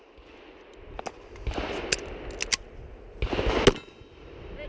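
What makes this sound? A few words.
pistol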